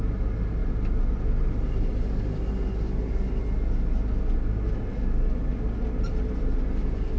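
Combine harvester running while harvesting wheat, heard from inside its cab: a steady drone of the engine and threshing machinery.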